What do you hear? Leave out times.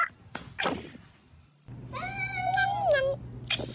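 Cats.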